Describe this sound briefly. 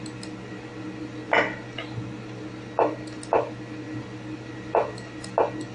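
Lichess online chess move sound.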